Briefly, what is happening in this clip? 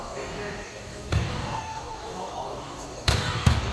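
Indoor volleyball rally.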